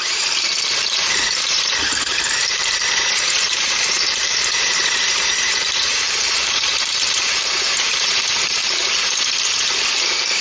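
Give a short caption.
Handheld power drill boring out a stripped M12 bolt hole in an aluminum engine block, oversizing it for a steel thread insert.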